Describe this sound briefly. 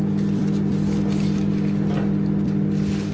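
Aluminium foil tape being peeled off its paper backing and pressed around a cylindrical sand mold.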